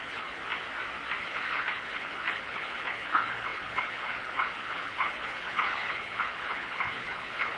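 Soviet Jantar mechanical chess clock in a Bakelite case ticking faintly and steadily, about two to three ticks a second.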